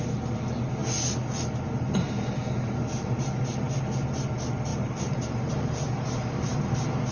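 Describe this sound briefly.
A steady low mechanical hum.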